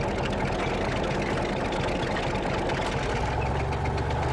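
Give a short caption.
Diesel engine of a narrow-gauge train running steadily as it rolls along, heard from the cab, with rattling and clicks from the running gear on the track.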